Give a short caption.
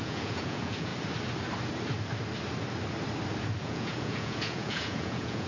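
Steady low rumbling background noise with no speech.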